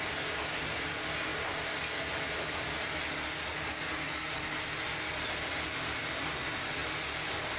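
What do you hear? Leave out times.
Kominato Railway KiHa 200 diesel railcar running along the line: its DMH17C diesel engine and its wheels on the rails make a steady mechanical running noise at an even level.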